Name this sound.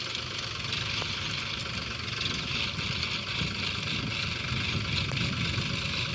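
tractor engine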